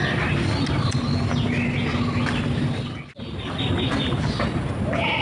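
An animal calling several times, with a short break about halfway through.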